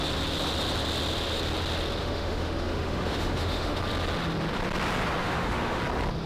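Go-kart engine running under throttle, heard from the driver's seat, under a loud haze of wind and road noise; the low engine note changes about halfway through.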